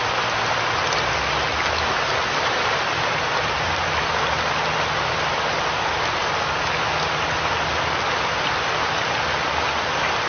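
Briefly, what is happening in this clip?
A steady, even hiss like falling rain, with faint scattered ticks and a weak low hum underneath.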